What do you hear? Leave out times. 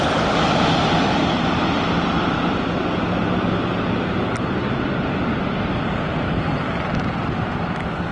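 Japan Airlines Boeing 787-8 Dreamliner's GEnx turbofans on landing approach, passing low overhead.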